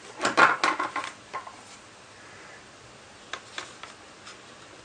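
A wooden pen tray holding fountain pens is set down and shifted on a wooden desk. A quick cluster of clacks and light rattles comes about half a second to one and a half seconds in, followed by a few lighter clicks later on.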